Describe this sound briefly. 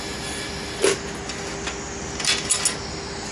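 Steel chain links and ring of a horseshoe ring puzzle clinking against the horseshoe and a steel welding table.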